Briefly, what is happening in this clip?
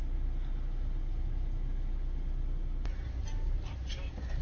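Steady low rumble of a car's engine and road noise heard from inside the cabin while creeping in heavy traffic.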